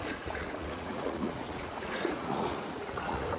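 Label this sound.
waves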